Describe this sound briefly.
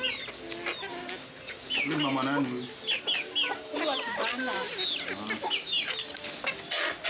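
Domestic chickens clucking in a flock, with many short, high-pitched calls throughout and a louder call late on.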